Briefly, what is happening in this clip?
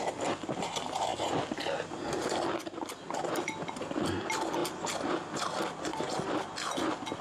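Close-miked eating from a bowl with chopsticks: continuous wet slurping, chewing and quick mouth clicks and smacks.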